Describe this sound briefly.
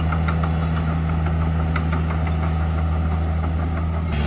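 Komatsu D51PX crawler bulldozer's diesel engine working under load as it pushes soil, a steady drone whose pitch rises and sags slightly, with a few brief hisses.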